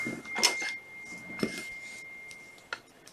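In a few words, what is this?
trading card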